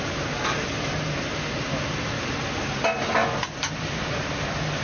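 Food sizzling as it fries on a hot cooking surface, a steady hiss. A few sharp clatters about three seconds in.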